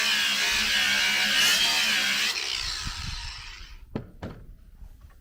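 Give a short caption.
Angle grinder running with its disc against the steel trailer tongue: a loud, steady grinding over a steady motor whine.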